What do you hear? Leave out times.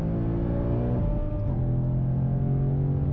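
Car engine heard from inside the cabin at track pace.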